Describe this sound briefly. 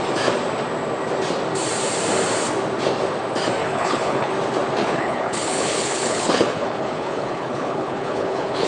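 Automated car body-shop machinery running with a steady noise.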